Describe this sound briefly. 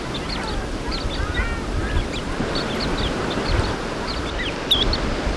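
Small shorebirds giving many short, high chirping calls, scattered irregularly, over the steady wash of surf.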